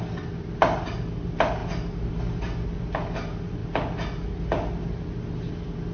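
Chef's knife chopping roasted poblano peppers on a plastic cutting board: the blade knocks on the board about every three-quarters of a second, with a short rasping noise near the end.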